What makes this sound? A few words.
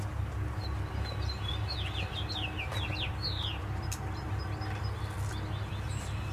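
bird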